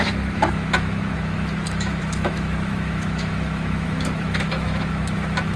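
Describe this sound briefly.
Diesel engine of a tracked spider lift running steadily.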